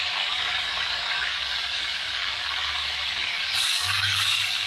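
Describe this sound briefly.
Fish frying in hot oil in a wok: a steady sizzle and crackle.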